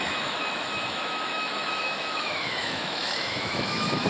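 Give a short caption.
Wind buffeting the microphone in gusts.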